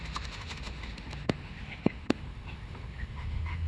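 Rough collie puppy paddling through lake water: quick light splashing and dripping in the first second and a half, then a few sharp clicks, with short chirping calls from waterbirds on the water.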